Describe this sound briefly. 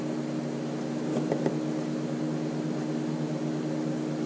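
Steady mechanical hum of several low tones, with a few light taps and clicks scattered through it as small objects are handled on the table.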